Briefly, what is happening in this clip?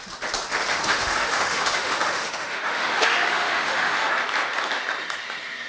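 Audience applauding, starting just after the talk ends.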